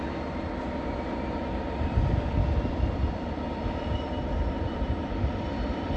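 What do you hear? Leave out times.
Class 66 diesel-electric locomotives standing with their EMD two-stroke V12 engines running: a steady rumble with a held whine over it, swelling briefly a few times.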